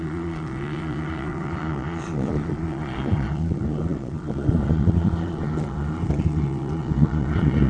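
Hurricane ultralight's engine and propeller droning steadily as the aircraft flies overhead. An irregular low rumble comes in about three seconds in and grows louder.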